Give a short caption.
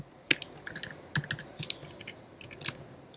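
Typing on a computer keyboard.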